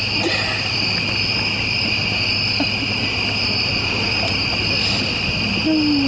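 Steady high-pitched chorus of night insects trilling without a break, with a sharp pop from the wood campfire about half a second in.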